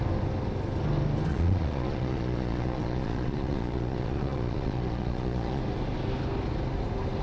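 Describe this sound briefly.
Motorbike running steadily on the road, with engine, wind and tyre noise.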